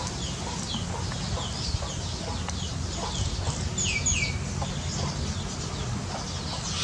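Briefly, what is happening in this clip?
A flock of house sparrows chirping busily and continuously. A few longer, louder bird calls stand out.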